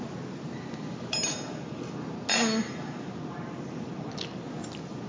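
Metal fork and knife clinking against ceramic dinner plates: two sharp, ringing clinks about a second apart, the second louder, then a couple of faint taps near the end.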